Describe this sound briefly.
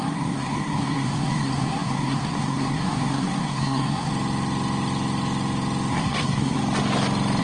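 Stanley Fatmax 6-litre 8-bar silent air compressor running steadily while it inflates a skid steer tire through an inflator gauge. Its hum holds an even pitch.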